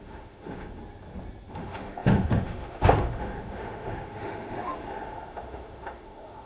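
A burst of rattling knocks about one and a half seconds in, then one loud bang about a second later that dies away slowly, over faint steady background noise.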